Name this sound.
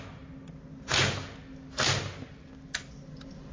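rifle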